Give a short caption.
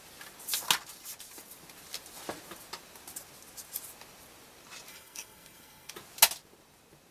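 A large sheet of drawing paper on a wooden drawing board being handled and turned: a string of papery rustles and light knocks.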